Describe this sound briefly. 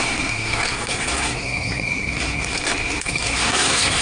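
Nylon tent fabric rustling and crinkling in several short bursts as a car-side tent's bottom strap is threaded around a car tyre and fastened.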